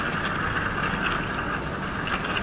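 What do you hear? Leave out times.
The grunting sound of sulfuric acid as sodium hydroxide is added to it in a beaker.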